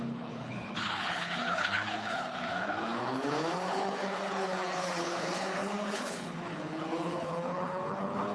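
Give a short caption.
Rally car engine revving hard and climbing through the revs again and again as it accelerates, with tyres skidding and squealing.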